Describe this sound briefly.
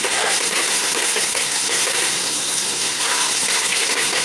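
Electric coin counting machine running a load of quarters: a steady, rapid clatter of coins being fed through and dropping into the cup below.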